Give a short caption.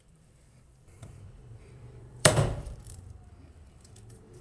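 Scissors snipping through goat head skin and flesh.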